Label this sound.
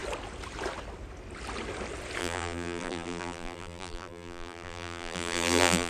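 sea waves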